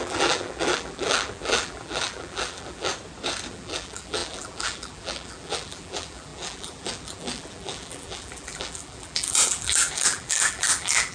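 Close-up chewing of panipuri with soft wet crunches about twice a second. Near the end comes a louder run of sharp, crisp crackling from a fried puri shell.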